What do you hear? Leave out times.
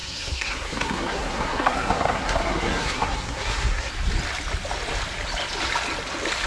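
Splashing footsteps of a person wading through shallow seawater, irregular, with wind rumbling on the microphone.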